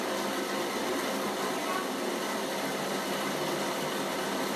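Steady loud rushing roar from the stove burner under a large steel cooking pot.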